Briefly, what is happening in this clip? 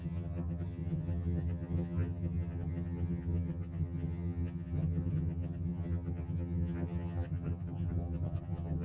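Vespa scooter engines running at a steady cruising speed, their note rising and falling a little, with wind buffeting the microphone.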